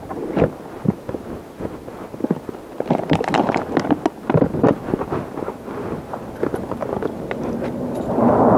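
Plastic motorcycle top box being handled and clipped back onto its rack: scattered clicks and knocks, with a quick cluster of sharp knocks in the middle. Near the end a vehicle's engine sound swells in and holds steady.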